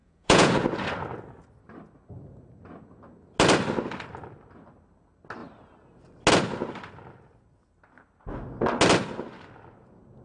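Four loud single gunshots roughly three seconds apart, each ringing out with a long echoing tail, with fainter distant shots in between.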